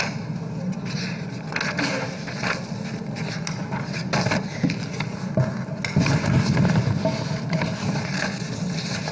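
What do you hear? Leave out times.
Sheets of paper being handled and leafed through close to a microphone: irregular rustles and sharp crackling clicks over a steady low hum.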